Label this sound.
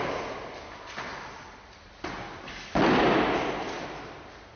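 thud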